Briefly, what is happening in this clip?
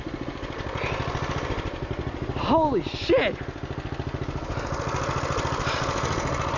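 Off-road motorcycle engine running steadily under part throttle while riding.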